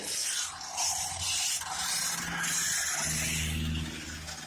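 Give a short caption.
Stock cars running past on a wet oval track.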